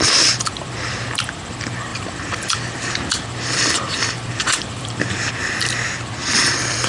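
Close-up mouth sounds of eating ice cream: scattered wet smacks and clicks of lips and tongue, with a few softer, longer noises in between.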